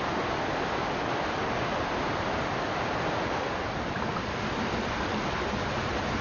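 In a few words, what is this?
stream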